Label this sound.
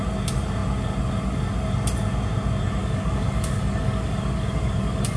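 diesel locomotive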